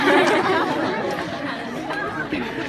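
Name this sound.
crowd chatter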